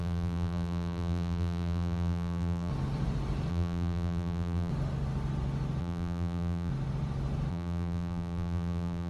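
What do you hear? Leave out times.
Robinson R44 Raven helicopter in cruise flight, heard from inside the cabin: the steady drone of its six-cylinder piston engine and rotor, with a strong, even low hum.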